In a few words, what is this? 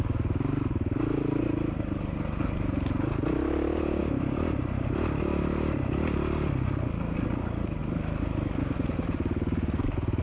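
dirt bike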